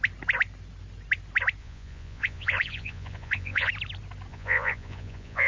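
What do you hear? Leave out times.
Female quail calling over and over.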